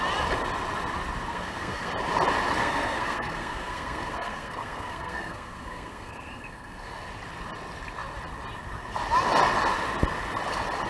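Small surf waves breaking and washing up the sand at the water's edge, swelling louder three times, with voices of people on the beach in the background. A thin steady high tone runs underneath.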